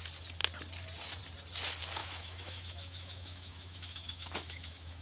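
Steady high-pitched chorus of insects, with a few soft rustles and steps through grass.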